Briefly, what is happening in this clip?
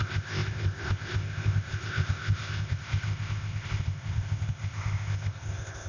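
Rotax two-stroke kart engine heard onboard at racing speed, its revs climbing along the straights and dropping back for each corner, several times over. A low steady rumble runs underneath.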